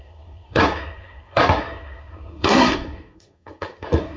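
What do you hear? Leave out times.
Rifle shots on a shooting range.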